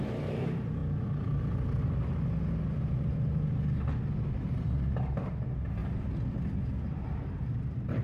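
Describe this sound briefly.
A pack of cruiser motorcycles riding together, their engines rumbling steadily.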